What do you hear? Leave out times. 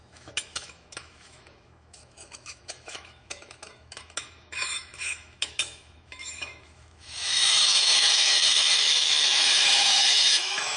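Sand being broken off freshly cast bronze pieces from a sand mold.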